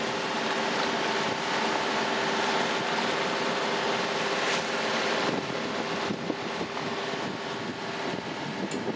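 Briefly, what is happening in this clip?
Wind buffeting the microphone and water rushing past the hull of a sailing yacht under way on its auxiliary engine.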